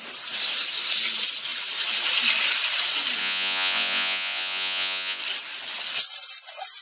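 Small pieces of red bell pepper frying in hot oil in a pan, a steady loud sizzle as they are stirred with a slotted spoon. About six seconds in, the sizzle drops away and thins out.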